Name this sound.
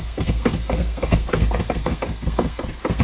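clicking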